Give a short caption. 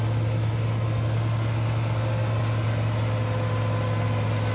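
Massey Ferguson tractor's diesel engine running steadily under load while driving a straw chopper that cuts wheat stubble into chaff and blows it into a trailer. The sound is a steady low drone with a constant whine over it.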